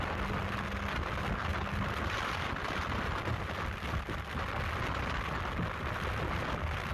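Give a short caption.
Wind rushing and buffeting over the microphone on a speedboat running at about 60 mph, rising and falling in gusts, with the boat's engine running low underneath.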